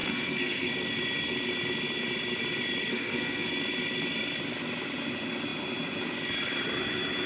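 Food processor motor running steadily at full speed, with a constant high whine over the churning of orange cake batter. The oranges are being puréed until no pieces are left.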